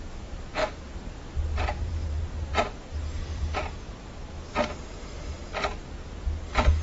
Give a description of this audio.
On the second floor, Clock sound, Zoom H6 M/S